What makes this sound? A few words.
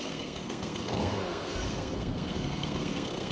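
chainsaw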